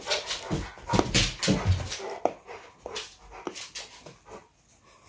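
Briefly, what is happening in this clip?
A dog whimpering.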